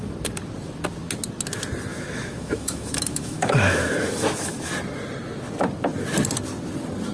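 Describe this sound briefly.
Metal hand tools clicking, clinking and scraping in an engine bay as a ratchet is worked on a bolt of a diesel tandem pump.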